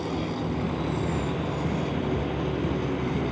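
Antique pulling tractor's engine running steadily at low revs at the end of a pull.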